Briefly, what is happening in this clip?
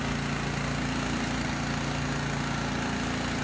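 Small gasoline engine on a wheeled pressure-washing machine running at a steady speed, with a steady hiss over it.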